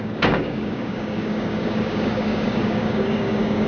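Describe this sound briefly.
Heavy-duty wrecker's diesel engine running steadily, with sharp metallic knocks and clanks from the rigging and trailer under load.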